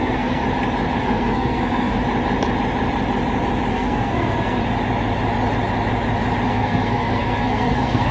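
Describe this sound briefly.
Truck-mounted crane's engine running steadily.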